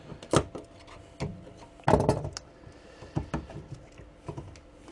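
A screwdriver and circuit boards being handled on a workbench: scattered clicks and knocks, with the loudest cluster of clatter about one and a half seconds in.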